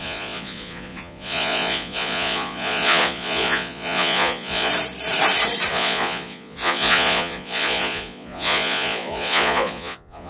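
Line-array speaker stack being hauled up a truss tower: a rhythmic rasping of the hoist, about one pull a second, cutting off sharply near the end.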